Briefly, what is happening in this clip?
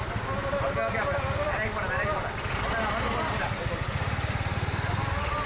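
A vehicle engine idling with a steady low throb, while people's voices call out over it.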